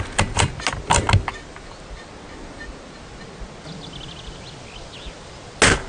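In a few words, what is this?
rifle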